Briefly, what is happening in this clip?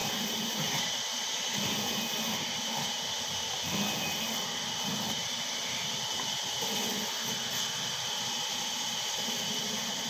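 Vertical band saw running steadily, its blade cutting through small blocks of wood with a continuous high-pitched noise.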